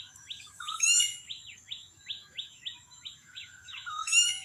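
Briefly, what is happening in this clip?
Birds chirping: a rapid, steady train of small chirps.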